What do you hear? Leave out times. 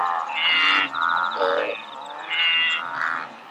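A wildebeest herd calling: many short, nasal grunting calls overlapping one another, with a steady high tone underneath.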